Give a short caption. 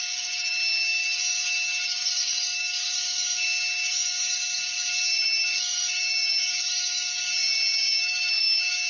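Belt grinder running steadily with a high whine made of several fixed tones, used to sharpen the edge of a carbon-steel chef knife.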